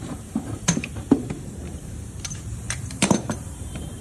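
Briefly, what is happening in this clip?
Metal tools clinking and knocking on a motorcycle's clutch assembly: several sharp, separate metallic clinks as the clutch-holder tool and impact-wrench socket are handled on the hub.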